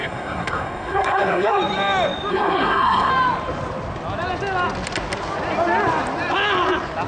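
Several men shouting calls on the field during open play in a rugby match, their voices overlapping and loudest in the first half, with a few sharp clicks in between.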